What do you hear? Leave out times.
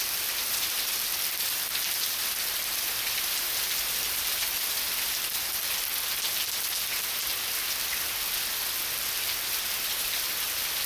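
Steady tropical downpour, heavy rain falling on lawns, paths and palms.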